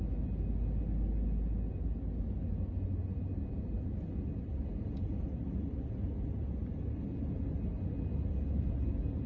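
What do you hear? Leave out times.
Airbus A320's jet engines at takeoff thrust, heard inside the cabin from a seat over the wing.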